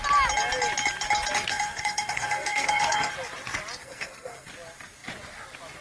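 Indistinct voices of people outdoors, with a steady high tone that stops about three seconds in and scattered short clicks throughout; the sound gets quieter in the second half.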